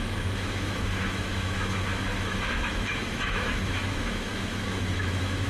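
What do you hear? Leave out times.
Caterpillar 345C UHD demolition excavator's diesel engine running steadily, heard from inside the cab as a constant low drone. A few short metallic clanks come through as the Atlas Copco CC 4700 shear handles scrap metal.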